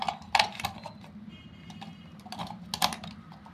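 AA batteries being fitted into the plastic battery compartment of a toy RC remote control: a handful of sharp plastic clicks and knocks against the spring contacts, loudest near the start and about two and a half seconds in, over a steady low hum.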